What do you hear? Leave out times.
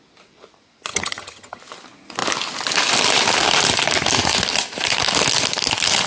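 Plastic wrapper of a Shin Ramyun instant noodle packet crinkling and crackling loudly as it is handled and torn open with the teeth.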